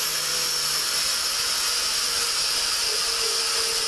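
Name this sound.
angle grinder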